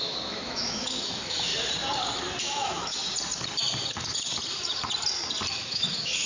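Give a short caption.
Basketball bouncing on a hardwood gym floor during live play, with sneakers squeaking in quick short chirps, over indistinct voices of players and spectators echoing in the hall.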